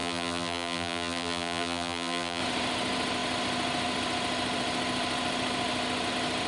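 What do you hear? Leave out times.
Steady, unchanging hum of an engine or motor running at idle.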